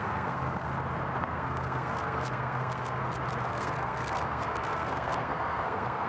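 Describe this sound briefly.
Steady, continuous noise of freeway traffic, the rush of tyres and engines passing without a break.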